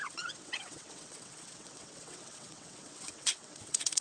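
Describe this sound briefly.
Rapid, evenly spaced mechanical clicking like a ratchet.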